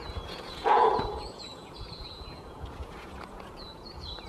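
Small songbirds chirping in the forest, with a brief muffled sound about a second in.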